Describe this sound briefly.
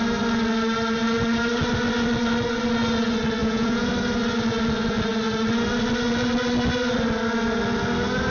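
Tarot Robocat 280 FPV quadcopter's four brushless motors and propellers whining steadily, heard loud through the onboard camera's microphone.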